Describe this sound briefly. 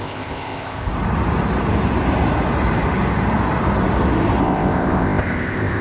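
Road traffic.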